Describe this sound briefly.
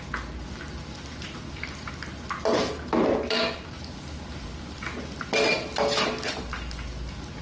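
A metal spatula scraping and knocking against a metal wok in four bursts of rapid strikes, each leaving a short ringing tone, as chilli-sauced eggs are scooped out onto a plate. Oil sizzles steadily underneath.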